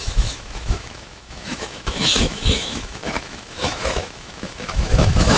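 Dry leaf and wood-chip mulch and parched soil rustling and crackling in irregular scrapes as a hand digs through it, pulling potatoes up out of the ground. A louder low rumble comes in near the end.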